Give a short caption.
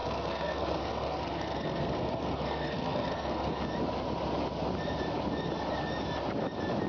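John Deere 4400 combine running steadily and loudly while its unloading auger pours grain into a truck bed.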